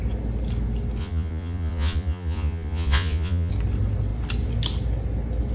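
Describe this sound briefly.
Close-up chewing and small irregular clicks of people eating crispy fried fish by hand, over a steady low hum.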